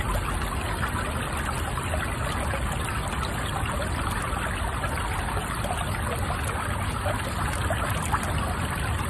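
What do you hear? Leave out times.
A stream running over rocks: a steady, even trickle and rush of water.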